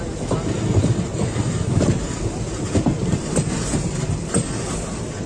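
Passenger train wheels running over the track with a steady rumble and a series of irregular sharp clanks as they pass over rail joints and crossovers.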